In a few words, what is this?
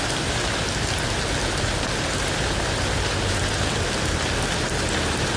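rain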